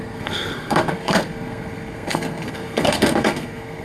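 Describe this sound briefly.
Irregular light plastic clicks and clacks of Copic alcohol markers being picked up, sorted and set down, some in quick clusters, over a faint steady hum.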